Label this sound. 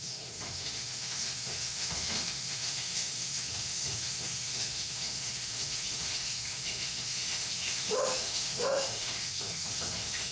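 frying pan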